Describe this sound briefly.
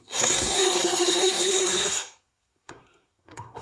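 Cordless drill boring shelf-pin holes through a shelf-pin jig into a plywood cabinet side.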